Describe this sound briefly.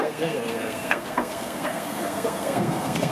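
Indistinct voices over a steady hum and hiss, with a few sharp knocks scattered through.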